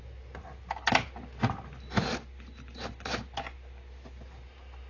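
Cordless drill driving a screw into an OSB wall in short bursts, with a few sharp knocks and clicks between about a half and three and a half seconds in.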